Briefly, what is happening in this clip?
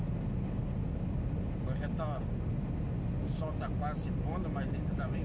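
Steady low drone of a Scania R440 truck's diesel engine and road noise heard inside the cab while cruising on the highway.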